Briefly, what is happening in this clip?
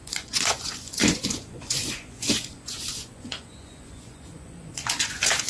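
Plastic chocolate-bar wrappers crinkling as hands handle them.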